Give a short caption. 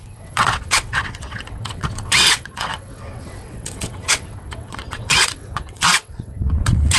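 Cordless impact driver backing screws out of a dehumidifier's plastic control panel and circuit board, running in short bursts of rapid hammering, with sharp clicks and clatter of plastic parts and screws in between.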